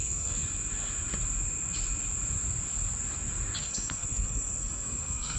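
Steady high-pitched insect trilling of a summer creek bank, with low wind rumble on the microphone and a few faint clicks.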